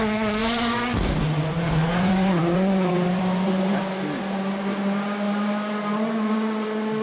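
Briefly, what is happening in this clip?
Rally car passing at speed.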